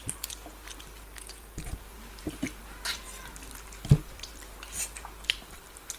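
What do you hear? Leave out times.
Close-miked chewing and biting of people eating by hand, a large curried fish head and rice, with many small wet mouth clicks.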